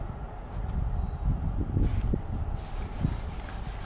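Soft wet handling sounds of a gloved hand turning a flour-coated burger in a glass dish of egg wash, a few faint strokes over a low steady rumble.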